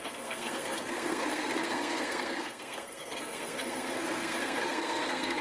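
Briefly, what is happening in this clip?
Turning chisel cutting into a spinning wooden bowl blank on a lathe, turning away the centre nub.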